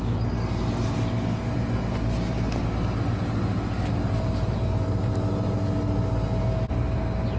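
Steady low rumble of outdoor background noise, with a faint steady hum above it and no distinct events.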